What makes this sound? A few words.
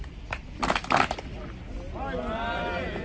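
voice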